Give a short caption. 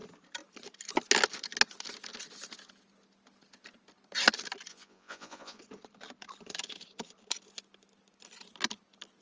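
Green card stock being worked by hand on an envelope punch board: scored, folded and creased.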